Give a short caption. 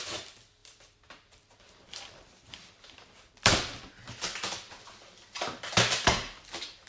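Cardboard box being opened and handled: flaps flexing and scraping, with a string of sharp thuds and knocks as the packed contents are shifted.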